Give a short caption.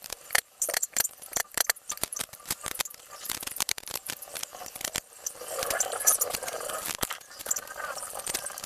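Small kitchen knife clicking and scraping against a wooden chopping board while garlic cloves and shallots are peeled and trimmed by hand: many light, irregular clicks and taps.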